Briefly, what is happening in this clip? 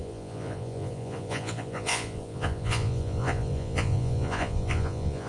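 Irregular light clicks and taps of needle-nose pliers against a trimmer carburetor and its fittings, over a steady low hum.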